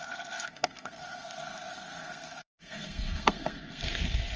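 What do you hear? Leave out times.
Black electrical tape being pulled off the roll and wrapped around a joint in red corrugated plastic conduit: a faint rasping with light ticks.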